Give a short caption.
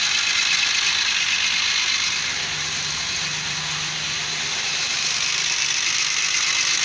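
BMW M20B20 2.0-litre inline-six idling steadily, breathing through an open mesh sport air filter on its carburettor.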